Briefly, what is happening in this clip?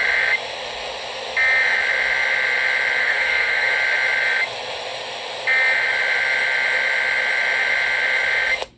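Emergency Alert System SAME header data bursts received on AM radio.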